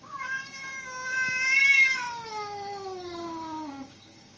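Domestic cat yowling at another cat in a fight standoff: one long drawn-out call that starts about half a second in, swells and rises a little, then slides steadily down in pitch for about four seconds before stopping.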